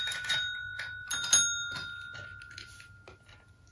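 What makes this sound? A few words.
call bell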